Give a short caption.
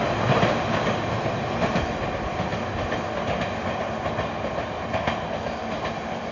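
Eight-car JNR 117 series electric train passing at speed, wheels clacking over rail joints under a steady low hum.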